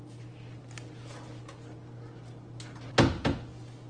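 Two sharp knocks about a third of a second apart near the end, over a steady low hum and a few faint clicks.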